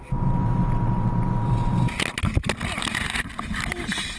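Wind and rumble on the microphone of a camera riding on a moving car, cut off about two seconds in by a few sharp thumps and crackling as the rider tumbles off into a cornfield, then rustling of corn stalks and leaves.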